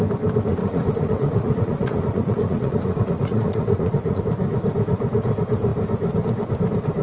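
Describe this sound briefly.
A battery-powered model steam locomotive running steadily along the track. Its drive gives a constant hum, under the rumble and quick clicking of its wheels on the rails.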